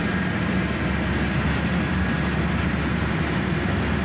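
Steady engine drone and road noise heard from inside a moving city bus.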